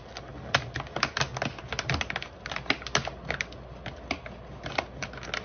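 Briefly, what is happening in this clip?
Foil pouch and the sealed plastic bag inside it crinkling as hands handle and open them: a quick, irregular run of sharp clicks and crackles.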